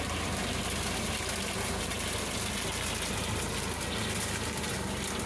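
Tractor engine running steadily as it drives a tractor-mounted sugarcane harvester through standing cane. Over it there is a continuous noisy crackle and rattle of cane stalks and leaves being cut and pushed over.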